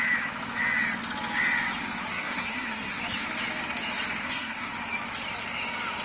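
A crow cawing four times in quick succession, about half a second apart, followed by faint small-bird chirps over a steady low hum.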